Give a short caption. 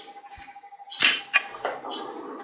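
Gloved hands handling a graphics card: cloth rubbing against it and several sharp clicks and knocks from its metal bracket and hard shroud.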